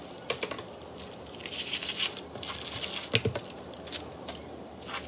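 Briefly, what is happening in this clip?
A plastic mailer bag being torn open and a bubble-wrapped package being unwrapped by hand.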